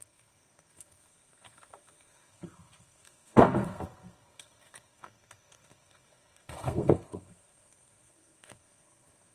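Heavy freshly sawn mapala timber planks knocking against each other as one is lifted and dropped onto a stack: one loud knock about three and a half seconds in, then a second, longer run of knocks about six and a half seconds in.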